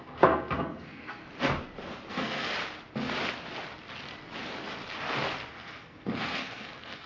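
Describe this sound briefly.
Plastic wrapping rustling and crinkling in irregular bursts as it is pulled off a steel server case.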